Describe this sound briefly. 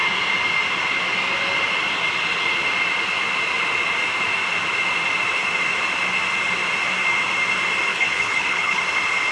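Jet engines of parked F-16 Fighting Falcons running at ground idle: a steady loud whine with two high tones over a rushing noise.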